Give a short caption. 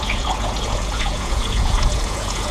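Water from a garden hose spraying and splashing onto a painted steel panel, rinsing off caustic soda paint stripper, with water trickling down.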